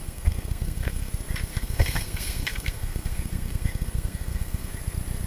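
Mountain bike rolling over a dirt trail: a steady low rumble of tyres and frame vibration through the mounted camera, with a cluster of rattling clicks about two to two and a half seconds in.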